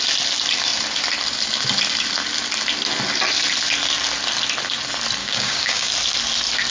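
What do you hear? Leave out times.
Potato pieces frying in hot oil in a clay cazuela.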